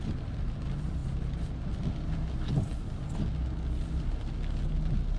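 Car driving slowly on a wet road, heard from inside the cabin: a steady low hum of engine and tyres.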